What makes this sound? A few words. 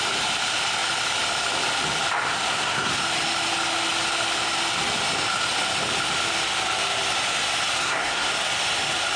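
power saw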